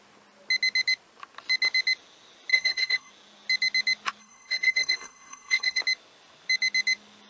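Smartphone alarm beeping in quick groups of four high beeps, about one group a second, with a low buzz coming and going three times.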